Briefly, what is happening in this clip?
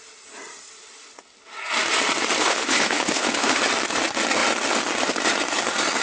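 A small youth-category firework fountain.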